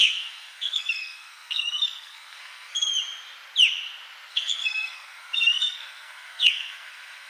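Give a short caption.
Osprey calling.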